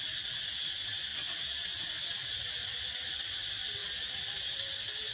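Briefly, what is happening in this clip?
Steady chorus of insects: a continuous high-pitched trilling drone that holds unchanged throughout.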